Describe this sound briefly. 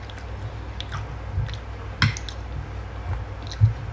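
A person chewing a mouthful of rice and fish close to the microphone, with light clinks and scrapes of a spoon and fork on a plate.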